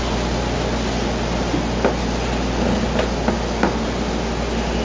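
Scissors snipping through hair: a few sharp, separate snips spread over several seconds, over a steady low hum and hiss of room noise.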